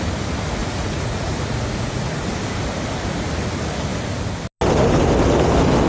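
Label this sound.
waterfall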